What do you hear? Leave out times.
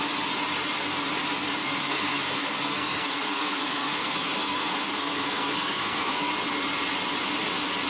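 Band sawmill running, its band blade sawing lengthwise through a large timber: a steady machine hum under the constant hiss of the cut.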